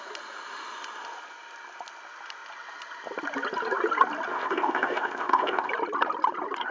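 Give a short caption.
Scuba diver's exhaled breath bubbling out of a regulator, heard underwater.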